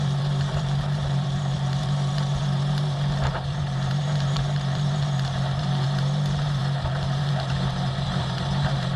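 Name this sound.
jet ski engine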